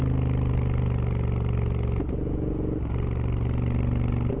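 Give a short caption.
Royal Enfield Interceptor's 865cc big-bore parallel-twin running through high-flow headers and mufflers under way, its note sliding up and down with several abrupt jumps in pitch.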